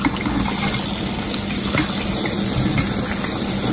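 Gram-flour-battered potato fritters (pakoras) deep-frying in hot vegetable oil: a faint, steady sizzle with scattered small crackles.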